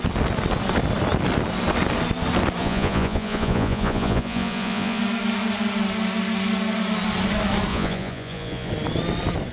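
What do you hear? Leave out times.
Quadcopter drone's motors and propellers whirring steadily in flight, with wind rushing over the microphone.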